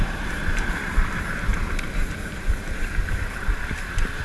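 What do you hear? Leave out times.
Wind buffeting the microphone with a steady low rumble as a tandem bicycle rolls along a paved bike path.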